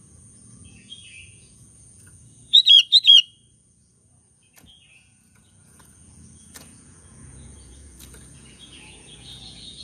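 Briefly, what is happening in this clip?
Sooty-headed bulbul calling.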